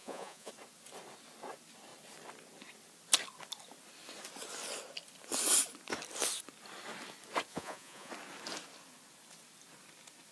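A person chewing a mouthful of sour Skittles: irregular wet mouth sounds, smacks and clicks, with a louder noisy burst about five and a half seconds in.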